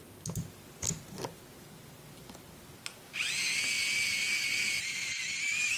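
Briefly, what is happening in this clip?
A few sharp clicks of small metal parts being set in place on the mini engine's aluminium block.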